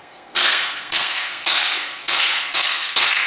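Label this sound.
airsoft pistol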